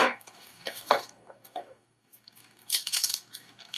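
Crafting handling noises on a desk: a sharp scrape at the start and a few light knocks as a plastic ruler is moved aside, then wax paper crinkling about three seconds in as the trimmed sticker is handled.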